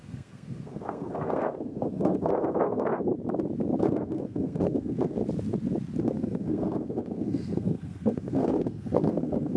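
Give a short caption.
Wind buffeting the microphone in loud, uneven low gusts that rise and fall, with a few brief higher rustles.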